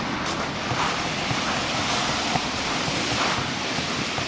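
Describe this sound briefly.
Steady rushing outdoor noise: wind on the microphone mixed with passing road traffic.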